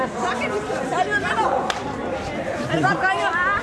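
Overlapping voices of several people chattering on a city street, with a brief sharp click about two seconds in.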